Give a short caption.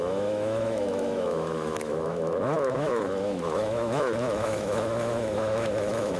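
ATV engine running while riding over rough grass, its pitch rising and falling with the throttle.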